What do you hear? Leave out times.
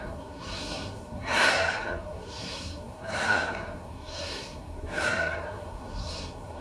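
A woman's paced, audible breathing in time with a fast arm exercise.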